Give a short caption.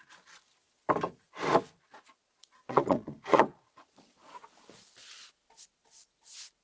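Planed pine boards slid and knocked against each other as they are laid on a wooden pallet.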